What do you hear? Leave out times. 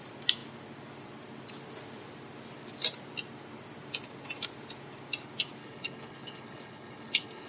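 Scattered sharp metallic clicks and taps as a chart-drive clock is set into a metal recorder case and its screws are started with a screwdriver.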